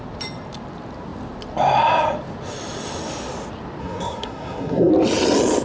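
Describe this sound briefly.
A man's breath sounds while eating noodles.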